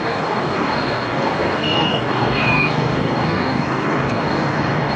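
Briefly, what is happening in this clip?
Steady city street traffic.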